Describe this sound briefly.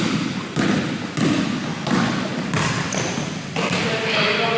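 Basketballs bouncing on a hardwood gym floor: about a dozen irregular thuds, echoing in the hall, under the indistinct voices of the players.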